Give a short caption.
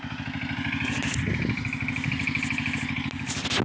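A low, steady small-engine drone with scattered knocks and clicks.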